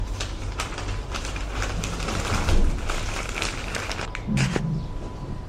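White wrapping paper rustling and crackling as a lavash kebab wrap is folded up in it by hand, busiest about two to four seconds in.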